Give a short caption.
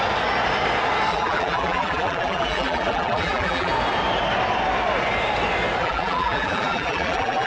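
Football stadium crowd: a steady din of many voices talking and calling at once, with single shouts rising faintly out of it now and then.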